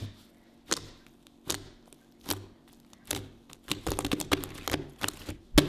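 Fluffy slime clicking and popping as fingers poke and press into it: single sharp clicks about once a second at first, then a rapid run of clicks in the last two seconds. It is very clicky slime.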